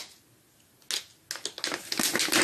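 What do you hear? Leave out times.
Plastic snack pouch being torn open by hand.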